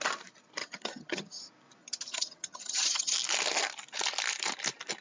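Hockey trading cards and their packaging being handled by hand: a quick run of clicks, rustles and crinkles, densest and loudest in the middle, then thinning out near the end.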